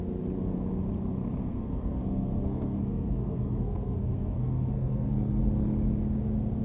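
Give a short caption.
Steady low rumble of air moving past a weather balloon's camera payload as it climbs, with a few faint hums that drift slightly in pitch.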